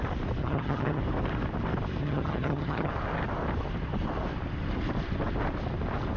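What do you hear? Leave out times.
Honda Super Cub C125's single-cylinder four-stroke engine running under way, with heavy wind noise on the action-camera microphone.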